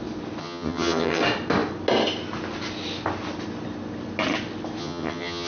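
Clinks and knocks of a drip coffee maker's glass carafe being lifted off the warming plate and set down on the counter, the sharpest knock about one and a half seconds in, over a faint steady hum.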